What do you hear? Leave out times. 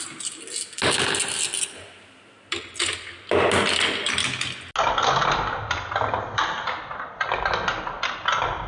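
Glass marbles rolling down wooden marble-run tracks, clicking and clattering densely against each other and the wooden spirals and grooved channels. The clattering comes in several stretches broken by short lulls.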